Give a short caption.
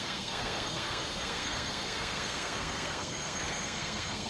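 Turbomeca Arriel 1D1 helicopter turboshaft engine running at close range: a loud, steady rush of turbine noise with a constant high-pitched whine.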